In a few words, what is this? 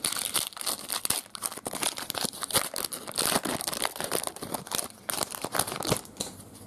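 foil wrapper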